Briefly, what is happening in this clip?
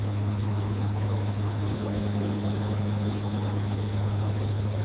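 Propeller airliner's engines running steadily in cruise flight, heard inside the cockpit: a constant low drone with a steady hum and overtones.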